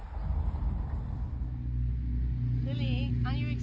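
A steady low motor hum with a few held low tones. A voice speaks during the last second.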